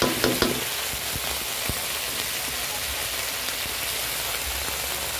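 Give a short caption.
Corned beef sizzling steadily in hot oil with sautéed onion and garlic in a pan, the sizzle easing slightly over time.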